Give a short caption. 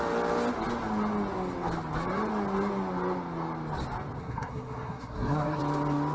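Ford Fiesta ST race car's engine heard from inside the cabin, pulling hard up through the gears: the pitch climbs steadily and drops sharply at each upshift.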